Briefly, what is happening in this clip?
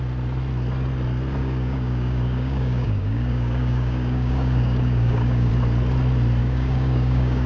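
Quad bike (ATV) engine running steadily under load while climbing a rocky trail, growing gradually louder.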